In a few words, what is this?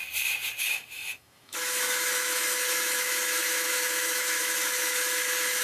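lathe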